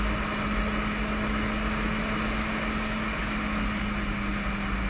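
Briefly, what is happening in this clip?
Yamaha motorcycle's engine running under wind rush on a helmet-mounted camera while riding.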